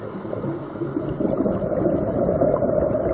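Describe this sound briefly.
Scuba diver breathing through a regulator underwater.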